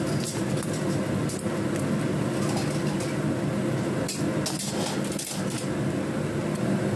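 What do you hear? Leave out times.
Egg-coated slices of kue keranjang (sweet sticky rice cake) sizzling as they shallow-fry in oil in a nonstick pan, with scattered sharp crackles and pops over a steady low hum.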